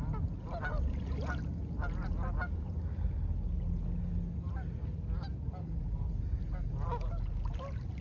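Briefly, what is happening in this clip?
A flock of Canada geese honking on the water.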